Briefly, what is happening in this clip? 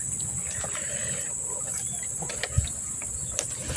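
A cast with a baitcasting rod and reel.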